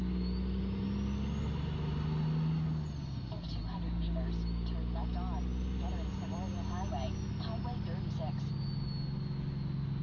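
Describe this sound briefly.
Cummins ISX diesel of a 2008 Kenworth W900L pulling away and accelerating through the gears: the engine note climbs and drops back at each of about six upshifts, with a high whine rising and falling along with it. Heard from inside the cab.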